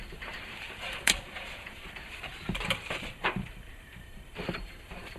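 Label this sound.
handling noise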